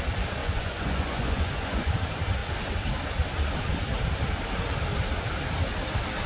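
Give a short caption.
Steady background noise, a low rumble with a hiss over it, unbroken and even in level.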